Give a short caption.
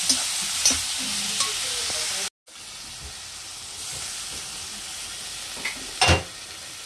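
Diced vegetables sizzling in a hot stainless steel kadai.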